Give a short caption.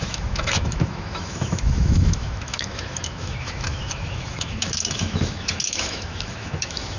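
Socket wrench and metal hand tools clicking and rattling against engine parts while spark plugs are worked on.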